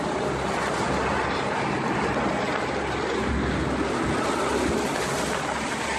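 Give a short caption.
A pilot boat's diesel engines running steadily under way with a low drone, over water rushing along the hull.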